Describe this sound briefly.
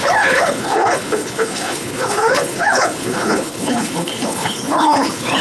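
Young puppies whimpering.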